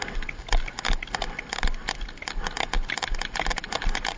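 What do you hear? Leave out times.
Close rustling of grass and rattling gear from a person crawling on their belly through long grass.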